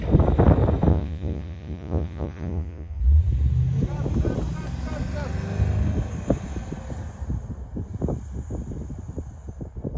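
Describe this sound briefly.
Off-road SUV engines revving under load as one 4x4 tows another out of deep snow on a tow strap.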